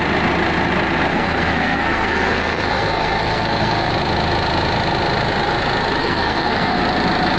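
Work truck's engine idling steadily, heard from inside the cab.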